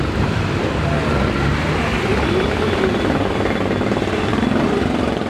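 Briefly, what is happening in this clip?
A dense stream of motorcycles riding past at close range, many engines running at once, with single bikes rising and falling in pitch as they go by.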